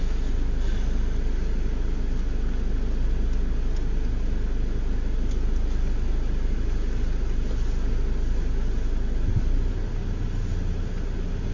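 A car's engine running, heard from inside the cabin as a steady low rumble. The rumble drops slightly in level about nine and a half seconds in.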